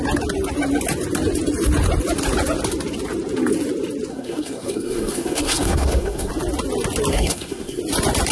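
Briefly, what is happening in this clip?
Malwai pigeons cooing steadily in a loft, a low wavering murmur. Several short bursts of flapping and rustling break in.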